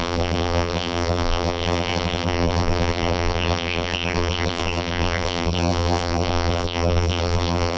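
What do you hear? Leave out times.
Outdoor ambience of a steady, high insect drone with scattered short bird chirps over a low rumble. A few sharp clicks are heard.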